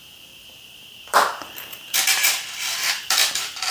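Leather wallet being handled: a sharp click about a second in, as its strap's snap fastener is pressed, then rustling of leather and light clinks of its metal zipper pulls, with another click near the end.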